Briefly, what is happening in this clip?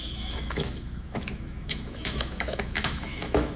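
Plastic Lego bricks clicking and tapping as pieces are handled and pressed together: irregular sharp clicks that come in spells.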